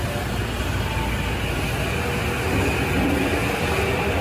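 Tobu 50000-series electric train pulling out of an underground station: a continuous rumble of the moving train, with a steady high tone over it.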